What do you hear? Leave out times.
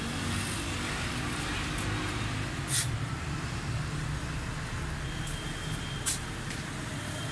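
Steady low rumble of street traffic.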